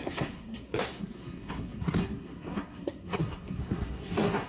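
A few faint, separate knocks and rustles, about a second apart, from someone moving about and handling things in a kitchen.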